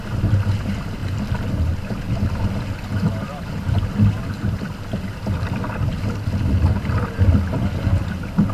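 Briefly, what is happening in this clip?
Wind buffeting the microphone and water rushing along the hulls of a Hobie Tandem Island sailing kayak under way.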